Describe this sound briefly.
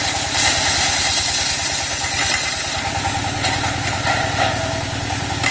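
Engine-driven circular saw bench running steadily while a teak log is ripped into boards.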